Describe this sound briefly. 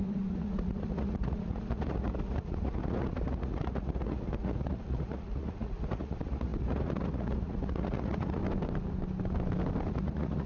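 Inside the cabin of a 2013 Nissan 370Z Nismo: its 3.7-litre V6 runs at a steady cruise over wind and road noise.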